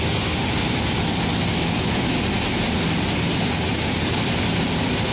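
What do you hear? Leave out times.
Grain-cleaning machine (destoner and grader) running steadily: an even, loud rushing noise with a low steady hum underneath.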